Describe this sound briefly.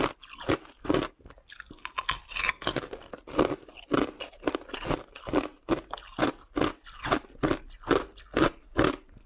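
Crunching and chewing of clear ice with frozen pomegranate arils inside, picked up close on a clip-on microphone.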